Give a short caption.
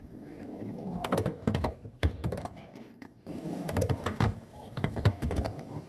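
A skateboard rolling on concrete and riding a small ramp, with repeated clacks and knocks of the board and wheels hitting the ramp and the ground, and voices now and then in between.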